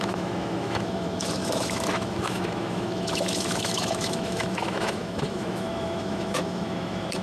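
Cleaning liquid poured into the stainless steel tank of an ultrasonic cleaner, splashing and trickling for a few seconds. Then come a few sharp clicks and knocks, over a faint steady hum.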